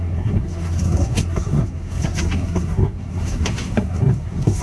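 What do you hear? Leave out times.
Inside a car's cabin: a steady low engine hum with windshield wipers sweeping the glass, and irregular taps and knocks against the windshield as a cat paws at the wipers.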